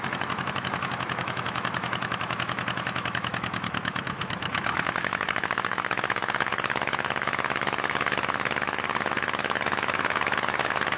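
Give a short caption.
Light aircraft's piston engine and propeller running with air rushing past, heard from outside beside the cowling; the engine runs steadily at reduced power.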